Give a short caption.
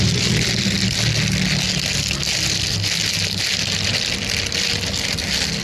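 A plastic bag worn over the hand crinkles and rustles irregularly as the hand squeezes and rolls sticky biscuit dough into balls.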